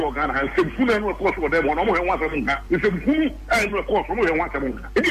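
Speech: one voice talking without a break, the sound thin and cut off in the highs as over a radio or phone line.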